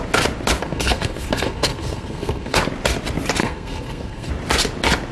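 A deck of tarot cards being shuffled in the hands: an irregular run of short card snaps and slaps.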